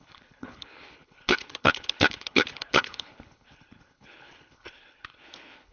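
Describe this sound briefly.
Pump paintball markers firing: sharp pops.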